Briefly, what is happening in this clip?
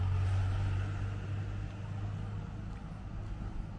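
A road vehicle that has just passed close by.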